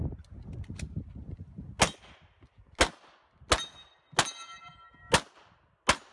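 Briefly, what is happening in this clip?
Pistol shots fired during a practical shooting stage, mostly in quick pairs with pauses between positions, about twenty shots in all.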